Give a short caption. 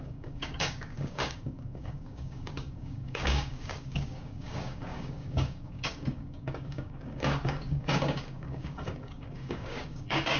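Irregular clicks, taps and knocks as a 2014-15 Upper Deck The Cup hockey card box is opened and its metal tin handled and its lid taken off, over a low steady hum.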